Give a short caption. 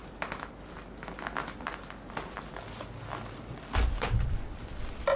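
Plastic bubble wrap crinkling and rustling as it is handled around a parcel.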